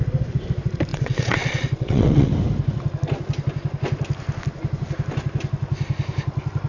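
Small motor scooter's engine idling with a fast, even putter after the rider slows to a stop. A sharp click about a second in stands out above it.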